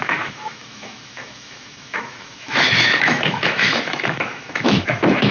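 Fight-scene soundtrack of an early-1930s sound film played over webinar audio: quiet at first, then a noisy scuffle from a little under halfway, with two sharp thuds about a second apart near the end.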